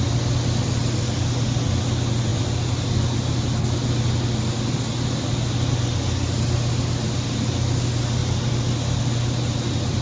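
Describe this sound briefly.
Gravity-feed paint spray gun hissing steadily as it sprays paint onto a car body. The hiss switches on abruptly as the trigger is pulled, over a low steady hum.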